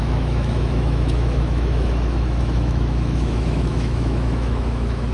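Vehicle engine idling steadily, a low even drone.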